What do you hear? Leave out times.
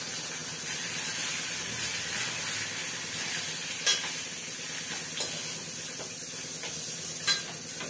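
Food sizzling as it is added to hot tempering oil in a small steel pan and stirred: cucumber chutney going into the talimpu.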